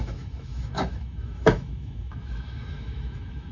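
Three light clicks of small game pieces and objects being handled on a tabletop board game, the loudest a little before one and a half seconds in, then faint room tone.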